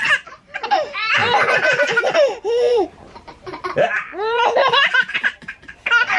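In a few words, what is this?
baby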